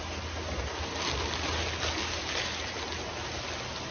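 Steady splash of a backyard pool's rock waterfall, with a low rumble underneath. Faint chewing sounds come in about a second in.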